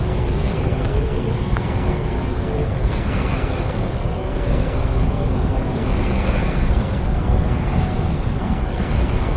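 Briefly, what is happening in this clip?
Evening insects, crickets among them: a steady high-pitched whine with a rapidly pulsing trill beneath it, over a low rumble.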